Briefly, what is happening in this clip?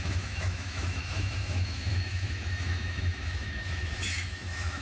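Loaded coal hopper cars of a freight train rolling past: a steady low rumble of steel wheels on rail, with a continuous high-pitched wheel squeal.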